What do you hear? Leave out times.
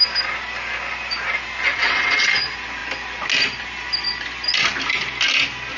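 Marbles rolling and clattering through plastic marble-run tracks, tubes and funnel bowls.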